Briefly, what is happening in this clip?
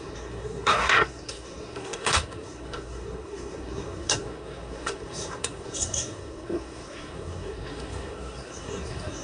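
Hands working the power supply board free of an HP LaserJet 1020 Plus printer's chassis and lifting it out: scattered small clicks and knocks of plastic and metal parts.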